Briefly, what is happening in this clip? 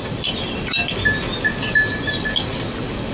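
Spoons and forks clinking and scraping on china plates and a large aluminium serving pan as people eat, in irregular light clinks. Under it, a steady high chirring of crickets.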